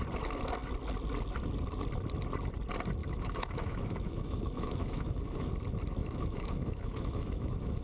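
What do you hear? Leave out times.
Mountain bike rolling steadily over a rough, stony track: a constant loud rumble and rattle of tyres on loose stones and the bike shaking, mixed with wind on the microphone.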